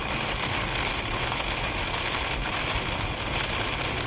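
Heavy rain hitting a car's windshield and roof, mixed with the steady road noise of the car driving on a wet highway, heard from inside the car.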